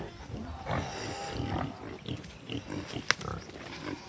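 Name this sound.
pig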